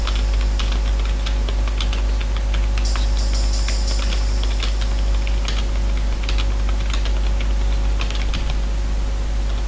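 Typing on a computer keyboard: faint, irregular key clicks over a steady low hum.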